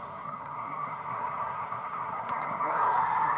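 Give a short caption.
Diesel switcher engine sound from a model locomotive's DCC sound decoder, just switched on.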